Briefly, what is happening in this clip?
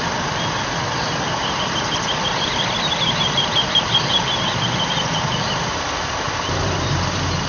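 Outdoor ambience with a small bird singing.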